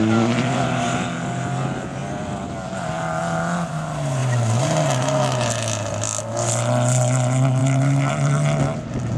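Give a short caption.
Racing hatchback engines running hard on a dirt autocross track, the pitch climbing and falling again and again as the cars accelerate and lift off for corners.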